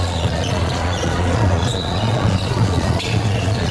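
Basketball being dribbled on a sprung wooden court, with sneakers squeaking on the floor and the echoing background noise of a sports hall.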